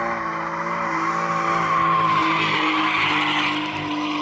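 A car drifting: the engine holds a steady note while the tyres squeal across the concrete. The tyre squeal swells to its loudest a couple of seconds in, then eases off near the end.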